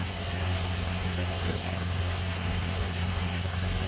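150-horsepower outboard motor running the boat at speed, a steady low drone, with water rushing and churning in the wake.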